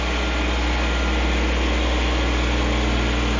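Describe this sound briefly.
Kubota BX sub-compact tractor's three-cylinder diesel engine idling steadily.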